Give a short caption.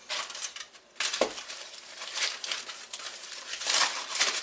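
Aluminium foil crinkling and crumpling in irregular bursts as a foil-wrapped package is pulled open by hand.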